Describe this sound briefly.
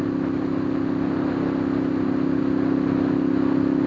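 Ducati Monster 1100's air-cooled L-twin engine running steadily at cruising speed, heard from the rider's seat.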